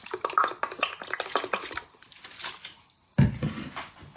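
Soy sauce dripping and glugging from a bottle into a chopper jar for about two seconds, a quick run of small liquid clicks. Then a single heavy thump about three and a half seconds in, followed by a few light knocks.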